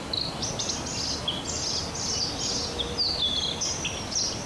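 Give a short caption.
Small birds chirping and singing over a steady outdoor hiss.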